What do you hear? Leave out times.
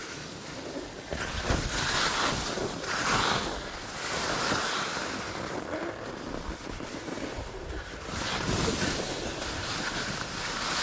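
Skis sliding and scraping over packed, chopped-up snow on a steep run, in uneven surges, with wind rushing over the camera microphone.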